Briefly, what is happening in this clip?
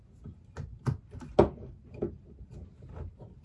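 Scattered short clicks and knocks of 3D-printed plastic and wooden parts being handled and fitted together.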